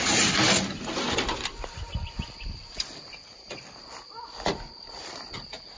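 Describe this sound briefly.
Corrugated metal roofing sheets used as snake cover being handled and lifted off dry grass.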